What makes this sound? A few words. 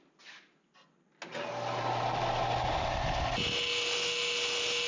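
belt sander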